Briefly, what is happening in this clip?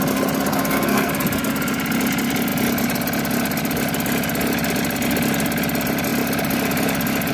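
Mercury 4.5 hp two-stroke outboard running steadily in a test tub, its propeller churning the water.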